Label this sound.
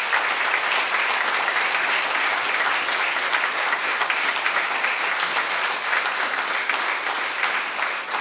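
applause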